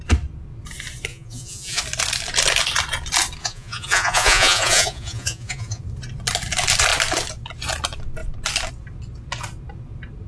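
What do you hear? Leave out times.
A trading-card pack's wrapper being torn open and crinkled in the hands.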